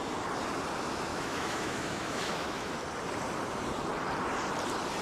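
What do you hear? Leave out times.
Ocean surf breaking and washing up the beach in a steady, continuous rush, with wind buffeting the microphone.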